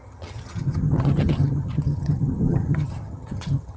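Hands handling and folding a sheet of origami paper against a board: irregular low rubbing and thudding with faint paper rustles, starting about a second in.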